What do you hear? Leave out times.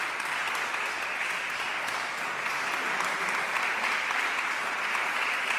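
Audience applauding steadily for a long stretch.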